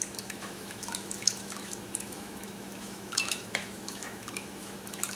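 Au jus dripping through a fine-mesh strainer into a glass measuring cup of broth, with scattered small drips and soft taps as a wooden spoon presses the strained onions. A faint steady hum runs underneath.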